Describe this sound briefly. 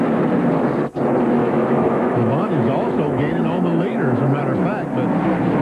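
NASCAR Winston Cup stock cars' V8 engines at full throttle as a pack races past, their pitch falling as each car goes by, heard through TV broadcast track audio.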